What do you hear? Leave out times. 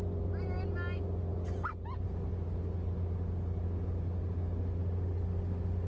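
Steady low drone of a motorhome's engine and road noise inside the cab at highway speed.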